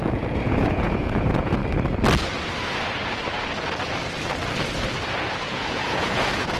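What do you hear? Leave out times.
BMW F650GS Dakar motorcycle ridden along a dirt track, its engine mixed with heavy wind buffeting on the camera microphone.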